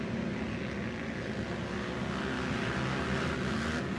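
A pack of racing ATVs running together at high revs as they pull away from the start, many quad engines blending into one loud, continuous drone.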